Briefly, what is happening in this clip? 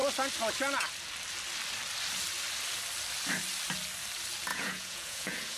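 Chili paste sizzling as it fries in hot oil in a large wok.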